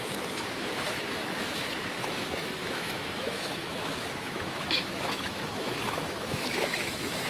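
Shallow sea surf washing over a flat sandy beach, a steady hiss of water, with feet wading and splashing through it; one sharper splash about five seconds in.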